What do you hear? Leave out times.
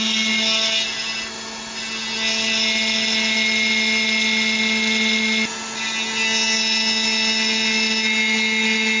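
Makera Carvera Air desktop CNC milling slots in 1/8-inch aluminum plate with a single-flute carbide end mill, spindle at 12,000 RPM. The cut makes a steady pitched whine with a high singing edge, dipping briefly a few times as the cutter works back and forth along the slot.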